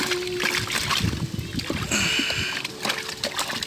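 Water splashing and sloshing in a bucket crowded with live tilapia as a hand moves among the thrashing fish, in quick irregular splashes.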